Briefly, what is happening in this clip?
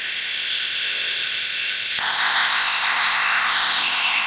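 Electric drill spinning a buffing pad against a car's painted bonnet.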